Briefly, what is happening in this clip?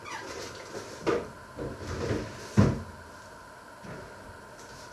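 Kitchen handling noises.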